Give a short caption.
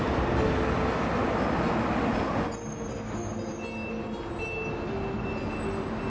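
Road traffic on a busy city street: steady vehicle engine and tyre noise with a faint hum.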